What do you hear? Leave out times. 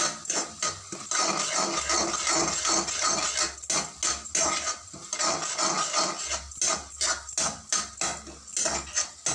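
Long steel spatula scraping and knocking against a kadai in quick repeated strokes, stirring green turkey berries sautéing with sambar powder.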